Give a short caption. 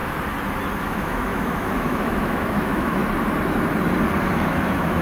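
Airbus A320-214's twin CFM56-5B turbofan engines at takeoff thrust, climbing away: a steady, deep jet rumble that grows gradually louder.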